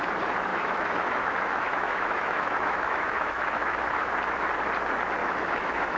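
Large audience applauding, a steady even clatter of many hands.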